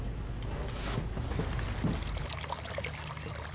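Water trickling and gurgling into a crumpled plastic bottle held under the surface of a shallow stream to fill it, starting a little past halfway in. Before that there is only low ambience with a few soft knocks.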